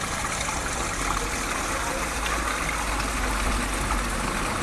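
Water from a stone fountain's spouts splashing and trickling steadily into its basin, over a low rumble.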